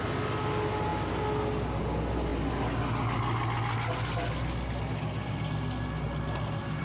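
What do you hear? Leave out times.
Race cars' engines running at low speed as the cars roll slowly past one after another at close range, a steady low drone whose pitch shifts as each car goes by.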